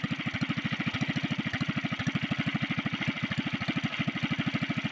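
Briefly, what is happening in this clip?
A Yamamoto 420 cc single-cylinder boat engine running steadily through a short, straight open exhaust pipe. The engine has just been rebored and fitted with a 0.50 oversize piston.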